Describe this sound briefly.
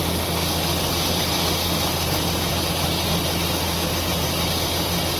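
Rice combine harvester running as it cuts the crop: a steady engine and threshing drone with a constant low hum.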